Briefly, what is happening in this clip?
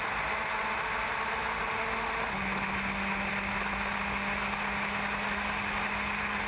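Onboard sound of a Formula Ford racing car's four-cylinder engine at full throttle.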